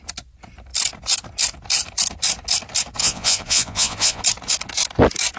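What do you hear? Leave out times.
Socket ratchet clicking as bolts holding an under-dash kick panel are backed out.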